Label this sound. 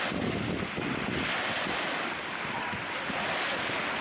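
waves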